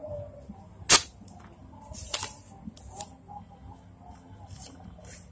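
Masking tape being pulled from the roll and pressed onto a motorcycle cylinder head. There is one sharp crack about a second in and a short rasp of tape a second later, then soft scattered clicks and rustles.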